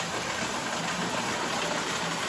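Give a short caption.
Tinplate toy trains running on metal track: a steady rushing rumble of metal wheels on tinplate rails.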